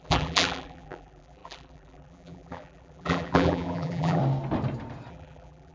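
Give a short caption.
The steel hood of a 1969 Dodge Super Bee clone being opened. There are a couple of sharp knocks.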